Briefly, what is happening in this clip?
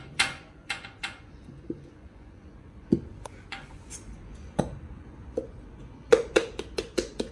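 Plastic glue bottle squeezed upside down over a bowl, giving an irregular run of sharp clicks, pops and knocks in several clusters.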